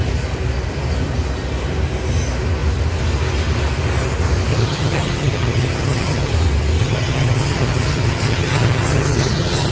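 Freight cars of a rock train, open-top hopper cars, rolling past on steel wheels: a steady deep rumble with the rattle and hiss of wheels on rail.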